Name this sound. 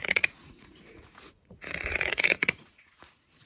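pinking shears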